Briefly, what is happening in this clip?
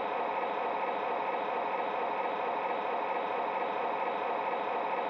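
MTH RailKing O-gauge SD45 model locomotive's replacement sound file playing a diesel engine idling steadily through the model's speaker.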